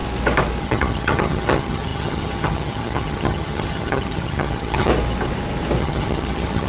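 Plastic spatula clicking and scraping against a skillet as ground venison is stirred and broken up, in irregular taps that come thickest about half a second in, over a steady hiss.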